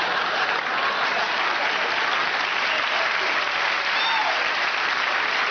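Audience applauding steadily after a stand-up comedy punchline.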